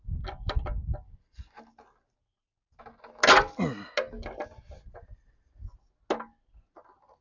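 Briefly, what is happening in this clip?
Socket ratchet working the bolts of a motorcycle fuel pump retaining plate, with hand and tool noise on the steel tank.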